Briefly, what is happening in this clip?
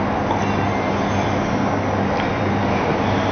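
Steady room background: a low electrical or air-conditioning hum under an even hiss, with a few faint ticks.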